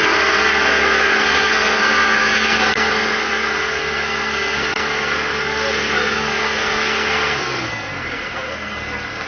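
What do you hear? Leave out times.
Engine of a mobile boat hoist (travel lift) running steadily.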